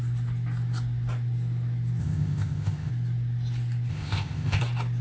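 Light handling sounds of a large spiral-bound cardstock coloring book: a sharp tap just after the start, then a few faint rustles and ticks as hands touch and leave the page, over a steady low hum.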